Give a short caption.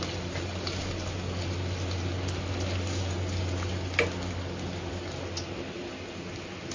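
Shallots and sliced ginger frying in oil in a clay pot with a light, steady crackling sizzle, stirred by a wooden spatula that knocks against the pot a few times.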